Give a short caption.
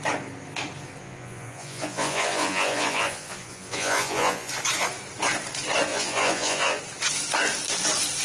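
Green spatula stirring and scraping eggs through onion-tomato masala in a nonstick kadai, with frying sizzle; the strokes come in quick succession.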